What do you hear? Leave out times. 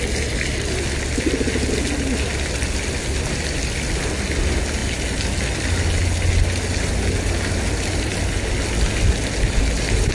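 Steady splashing of a fountain's water.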